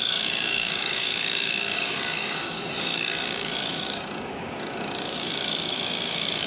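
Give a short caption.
Wood lathe running while a carbide turning tool cuts an offset-mounted wooden blank: a steady scraping hiss of shavings coming off.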